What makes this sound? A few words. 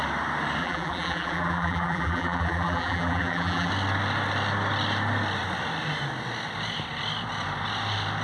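vehicle engine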